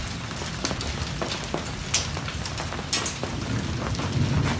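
Thunderstorm rain falling steadily, with many scattered sharp ticks of drops striking hard surfaces.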